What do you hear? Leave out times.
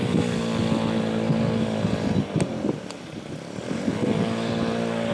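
Propeller engine of a model tow plane running at low power.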